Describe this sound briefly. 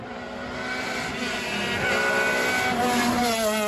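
Rally car at full throttle approaching.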